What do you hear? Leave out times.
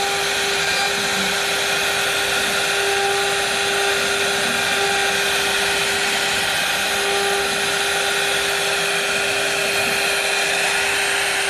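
CNC router spindle carving a relief pattern into hardwood: a steady whine over an even hiss of the bit cutting.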